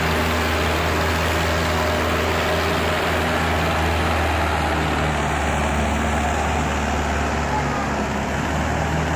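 Mahindra Arjun Ultra-1 605 DI tractor's diesel engine running steadily as it tows a trailer loaded high with sugarcane past at close range: a loud, even, low drone.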